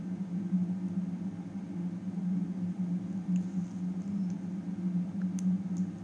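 A steady low hum, with a few faint small ticks of a needle and glass seed beads being handled.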